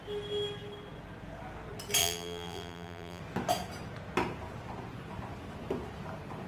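A steel spoon stirring milk in a stainless steel pot, scraping and clinking against the sides: several sharp metallic clinks, the loudest about two seconds in, with a low steady hum underneath.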